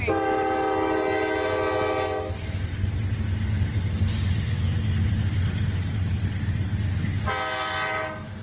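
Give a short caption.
Diesel locomotives of a CSX freight train pass with a deep engine rumble while the lead unit's air horn sounds three blasts, long, short, long, for a grade crossing.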